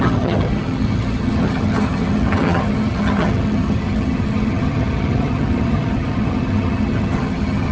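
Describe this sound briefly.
Hyundai 220LC excavator's diesel engine running steadily with a deep hum.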